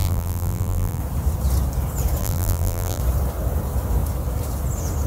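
A few faint, short bird chirps scattered over a steady low background rumble.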